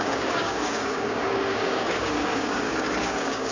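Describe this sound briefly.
A field of NASCAR stock cars at racing speed, their V8 engines making a continuous loud drone. The engine pitches rise and fall over and over as cars pass.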